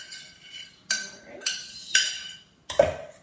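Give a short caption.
Utensil tapping and scraping against a stainless-steel saucepan, knocking out thick cooked flour-and-milk frosting base into a metal mixing bowl.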